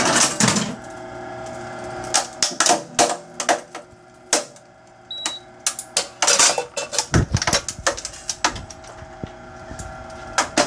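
PPD-2G hard drive destroyer and its autoloader cycling through a drive: a run of sharp mechanical clacks and knocks as the drive is pushed in and destroyed and the next drive drops into the loader. A short high beep sounds near the start and again about halfway.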